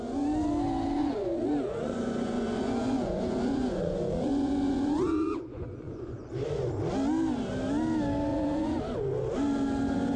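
FPV quadcopter's brushless motors whining, the pitch rising and falling with each throttle punch. The whine drops away for about a second near the middle as the quad tumbles through a flip, then spins back up.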